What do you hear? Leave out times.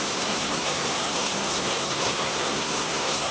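Steady rain falling: an even hiss with fine scattered patter, unchanging throughout.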